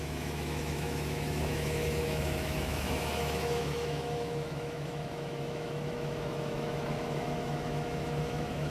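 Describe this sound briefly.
Kubota tractor's diesel engine running steadily under load while it drives a rotary ditcher that cuts a ditch and throws soil.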